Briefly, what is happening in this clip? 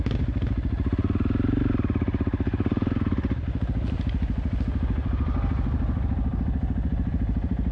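Four-stroke single-cylinder KTM EXC enduro motorcycles riding along a dirt trail at moderate throttle, the engine running with a steady pulsing beat.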